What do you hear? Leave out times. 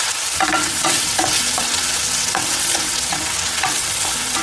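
Diced onion and bell peppers sizzling in oil in a stainless steel frying pan while a spatula stirs them, scraping and tapping against the pan in frequent short clicks.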